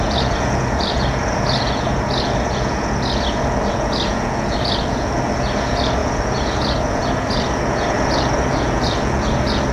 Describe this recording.
Ambiente el el campo de Vilanova. Gorriones, molinillo y una segadora. WLD